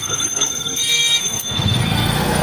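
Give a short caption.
Busy street sound.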